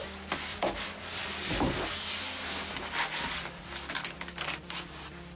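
Plastic bag and cardboard box rustling and crinkling as a plastic-wrapped guitar multi-effects unit is lifted out of its box, with two knocks about a second apart in the first half, the second the loudest.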